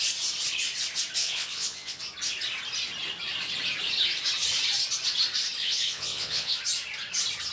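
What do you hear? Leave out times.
Peach-faced lovebirds calling.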